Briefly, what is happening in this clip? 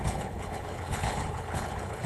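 Combine harvester's diesel engine running steadily at close range with a deep, even rumble.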